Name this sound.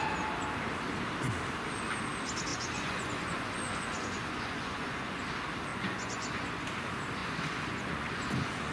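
steam whistle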